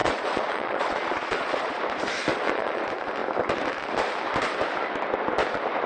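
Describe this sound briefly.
Many fireworks and firecrackers going off at once across a town.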